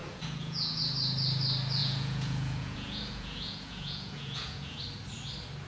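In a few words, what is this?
bird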